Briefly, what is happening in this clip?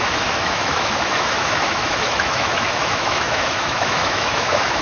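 Shallow stream running steadily over a gravel bed.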